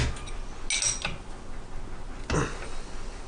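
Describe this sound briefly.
Wrench working the nut on a VW Beetle front beam's upper trailing arm: scattered metal clicks and three short bursts of ringing metallic clinking as the nut is tightened.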